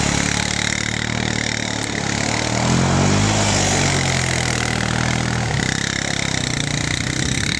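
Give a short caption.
Honda Recon 250 ATV's single-cylinder four-stroke engine revving up and down as the quad spins donuts in snow, its pitch rising and falling again and again.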